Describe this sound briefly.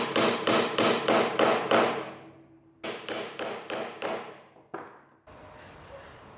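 A small hammer tapping thin nails into the thin wooden panels of a small box.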